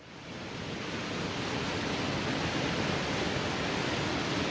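Steady rush of fast tidal rapids, whitewater churning through a standing wave, fading in over the first second.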